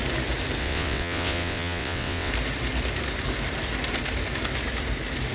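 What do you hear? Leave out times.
Model train rolling along sectional track: a steady rattling hiss of small wheels on the rails.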